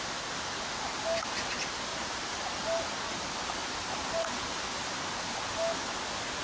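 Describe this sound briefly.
Steady rush of a shallow stream.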